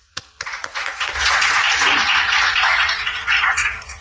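Audience applauding. It opens with a few scattered claps, fills into steady clapping about half a second in, and dies away near the end.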